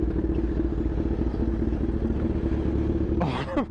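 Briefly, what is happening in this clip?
Sport motorcycle engine running steadily at low revs with a rapid, rough exhaust burble.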